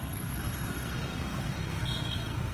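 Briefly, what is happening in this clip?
Steady low rumble of a vehicle on the move.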